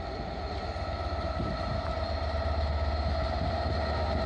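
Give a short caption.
DB Class 67 diesel-electric locomotive 67029 (a two-stroke EMD V12) running past hauling passenger coaches.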